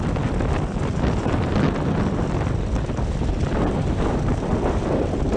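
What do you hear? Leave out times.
Wind buffeting the microphone of a camera carried by a cross-country skier moving along a groomed trail: a loud, steady low rumble.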